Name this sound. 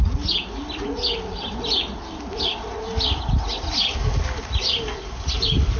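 pigeon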